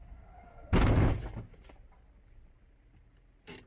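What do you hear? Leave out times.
Car running off the road into a metal roadside guardrail: a low driving rumble.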